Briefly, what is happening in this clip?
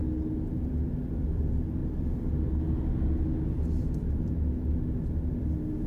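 Low, steady road and tyre rumble heard inside a moving car's cabin, with a faint hum that comes and goes.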